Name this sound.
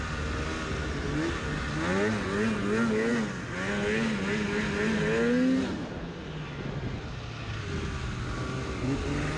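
snowmobile engine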